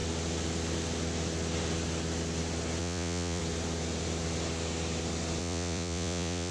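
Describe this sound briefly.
Light propeller aircraft's engine and propeller heard from inside the cabin: a steady, unbroken drone in level flight.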